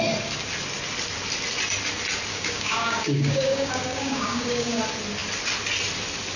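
Goat intestine and onions frying in a steel kadai over a gas flame: a soft sizzle with scattered small crackles, as red chilli powder is added to the pan. A faint voice is heard in the middle.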